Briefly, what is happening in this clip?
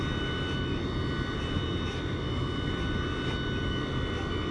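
DN Solutions DVF5000 five-axis CNC machining center reaming holes in 4140 alloy steel with a six-tooth Kennametal KenReam carbide reamer at 184 inches a minute, under flood coolant. It makes a steady whine of several held tones over a hiss.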